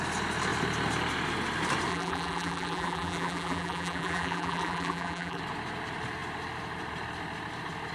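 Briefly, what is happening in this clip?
John Deere 5103S tractor's three-cylinder diesel running steadily under load as it pulls a round baler, with the baler's pickup and chamber clattering as they take in rice straw.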